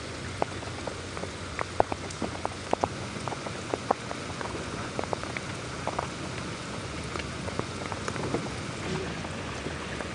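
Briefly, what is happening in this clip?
Heavy rain falling on standing floodwater: a steady hiss dotted with many sharp little splashes of single drops.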